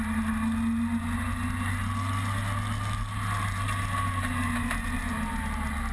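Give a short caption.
Kawasaki ZRX's inline-four engine running under way, its pitch climbing and dropping several times with throttle and gear changes, over a steady low wind rumble on the microphone.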